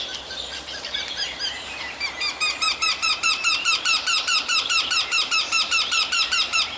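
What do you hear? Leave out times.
Wetland animal calls.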